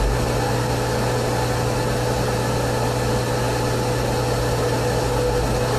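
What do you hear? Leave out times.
Steady low hum with an even hiss and no speech.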